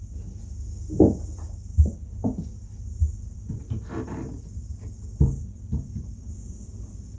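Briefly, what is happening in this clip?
Scattered clicks, knocks and scrapes of a loudspeaker driver being handled and worked loose from a particleboard speaker cabinet.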